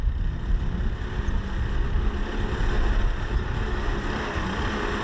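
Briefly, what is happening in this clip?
Kubota M6040SU tractor's four-cylinder diesel engine running steadily under load while pulling a loaded trailer through mud.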